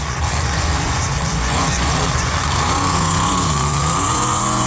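Monster truck engine running loud as the truck drives past close by, revving up with rising pitch over the last second or two.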